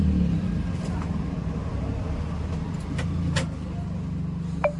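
A low, steady motor hum, with a few sharp clicks about three and a half seconds in and two short squeaks near the end.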